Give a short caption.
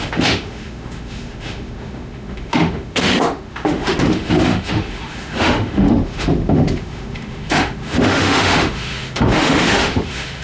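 Drywall being cut and handled on a work surface: a string of irregular knocks and taps.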